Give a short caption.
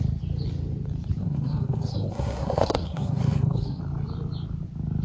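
Domestic cat purring steadily close to the microphone.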